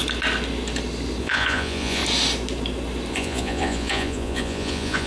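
Scattered small plastic clicks and taps as the hotend cover and parts on a 3D printer's carriage are handled and fitted by hand, over a faint steady low hum.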